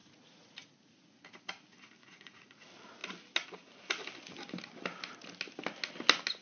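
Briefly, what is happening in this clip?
Small screw being turned with a hex key into a 3D-printed plastic display frame.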